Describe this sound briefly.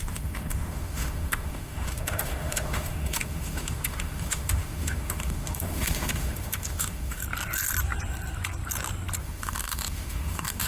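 Close-up chewing and crunching of cooked crab.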